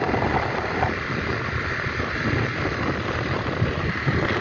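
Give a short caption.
Yamaha Xeon 125 scooter ridden at speed.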